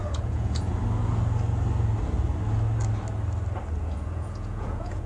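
A low engine hum, steady and fairly loud, easing off toward the end, with scattered light clicks of chewing.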